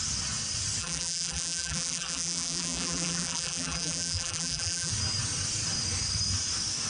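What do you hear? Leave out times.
Compressed air at 100 PSI hissing steadily through a homemade air-nozzle cleaner, blowing dust out of a natural gas water heater's filter. An uneven low rumble runs beneath the hiss.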